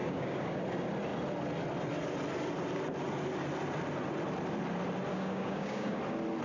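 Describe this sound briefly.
Engines of several dirt-track racing trucks running together on the oval, loud and steady, with no clear rise or fall in pitch.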